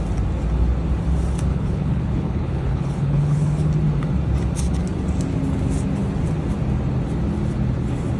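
Steady low rumbling hum, with faint short rustles and taps as a handmade paper-and-lace junk journal is turned over in the hands.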